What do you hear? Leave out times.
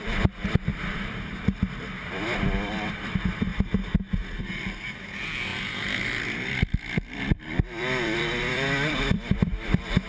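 Motocross bike engine ridden hard, its note rising and falling again and again as the rider revs out, shifts and rolls off, with many short knocks and dropouts from the rough track and wind on the onboard microphone.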